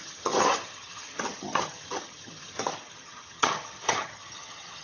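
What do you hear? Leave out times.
Steel slotted spoon scraping and clinking against a kadai as a tempering of onions, green chillies, curry leaves and seasoning seeds fries in hot oil with a faint steady sizzle.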